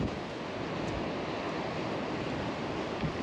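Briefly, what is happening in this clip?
Strong wind buffeting the microphone, a steady rushing noise.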